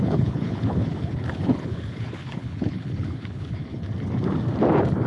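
Wind buffeting the microphone of a bike-mounted camera over the rumble of mountain-bike tyres rolling down a hard-packed gravel trail, with scattered rattles and knocks from the bike over bumps. It eases somewhat in the middle and picks up again about four and a half seconds in.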